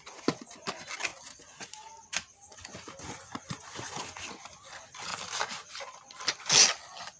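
Cardboard shipping box being opened by hand: flaps pulled back and packing tape torn, a run of short crackles and scrapes with one louder burst near the end.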